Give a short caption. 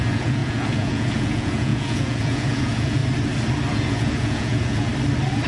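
Steady low rumble with an even hiss above it, typical of a Korean barbecue tabletop grill's exhaust ventilation running, with meat sizzling on the grill. A few faint clicks of chopsticks or utensils.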